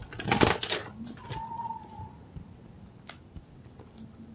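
Plastic wrapping on a toy ball crinkling and tearing as it is ripped off by hand, thickest in the first second, then quieter handling with a couple of light clicks.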